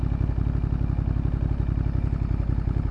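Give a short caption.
Ducati Monster's L-twin engine idling steadily at a standstill, a fast, even low pulsing.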